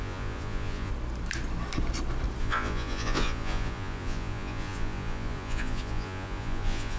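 Translucent orange slime being worked out of a plastic cup into the palm and squeezed, giving a few sharp sticky clicks and pops between about one and three seconds in, with fainter ticks after.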